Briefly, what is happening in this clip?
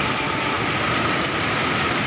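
Muddy floodwater rushing over a weir in a swollen river: a loud, steady churning of turbulent water.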